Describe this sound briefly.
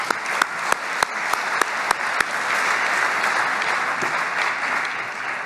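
Audience applauding.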